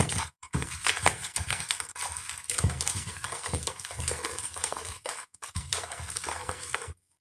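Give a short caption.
Wire whisk beating thick pancake batter in a plastic bowl: fast, irregular clicking and scraping strokes of the wires against the bowl, with a few brief pauses.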